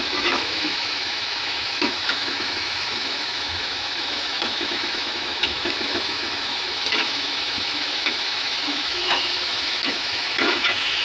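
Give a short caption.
Litti dough balls deep-frying in oil in a kadhai on medium heat: a steady sizzle.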